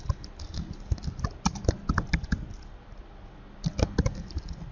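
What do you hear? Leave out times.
Typing on a computer keyboard: scattered key clicks.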